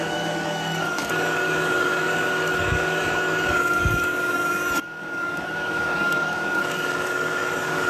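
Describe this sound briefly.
Electric meat mincer running steadily, its motor whining as it grinds raw meat and fat into mince.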